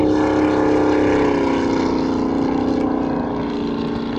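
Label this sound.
powerboat engine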